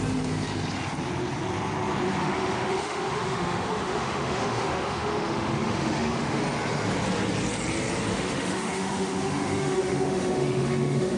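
A pack of racing trucks running at speed around a short oval track, their engines loud and continuous, with pitch rising and falling as they circulate.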